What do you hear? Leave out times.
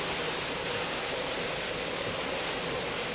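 Hurricane eyewall wind blowing with a loud, steady rush, carrying driving rain and spray, as storm-surge water washes across a road.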